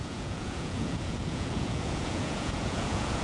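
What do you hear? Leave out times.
Ocean surf breaking and washing on a beach, with wind buffeting the microphone in a steady low rumble.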